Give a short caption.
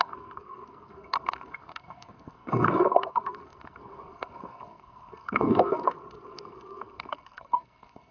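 Muffled water sounds heard from inside an underwater camera housing.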